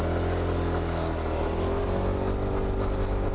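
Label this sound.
motor scooter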